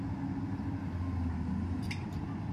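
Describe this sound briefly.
Komatsu PC200 hydraulic excavator's six-cylinder diesel engine running steadily as the machine moves on its steel tracks.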